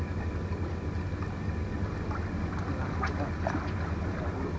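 Steady low rumble of wind and distant boat-engine drone, with a faint steady hum over it. A few faint clicks and chirps come between about one and a half and three and a half seconds in.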